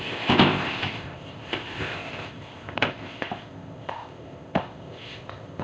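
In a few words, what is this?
printer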